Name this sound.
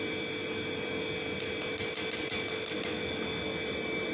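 hum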